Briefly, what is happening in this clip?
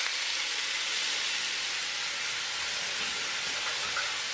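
Ground beef sizzling as it fries in oil in a pot.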